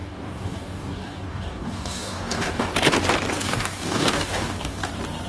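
Flour tipped from a scoop into a plastic mixing bowl on a scale, a rustling, scraping pour for a couple of seconds around the middle, over a steady low hum of kitchen machinery.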